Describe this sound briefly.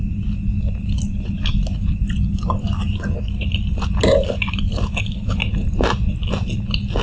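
Close-up mouth sounds of a person chewing and crunching spoonfuls of chotpoti, a spiced yellow pea curry with onions, with many irregular wet clicks and crackles. A steady low hum runs underneath.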